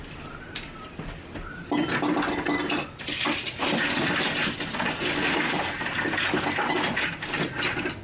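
Hard plastic Halloween decorations rattling and clattering as they are handled and packed away. Busy clicking and knocking starts about two seconds in and goes on for about six seconds, with quieter handling sounds before it.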